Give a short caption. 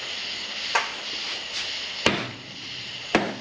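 Scattered metallic clanks and knocks of hand tools being handled and set down.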